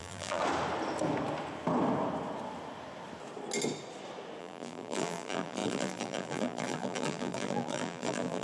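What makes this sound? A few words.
adjustment knob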